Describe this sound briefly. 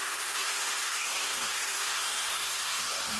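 Electric drill running, boring holes through a plastic basket.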